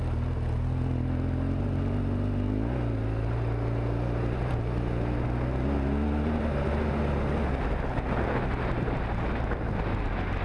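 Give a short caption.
BMW R1200GSA's boxer-twin engine running on a gravel road, its pitch dropping and rising several times as the throttle is closed and opened. A steady hiss of tyre and wind noise runs underneath.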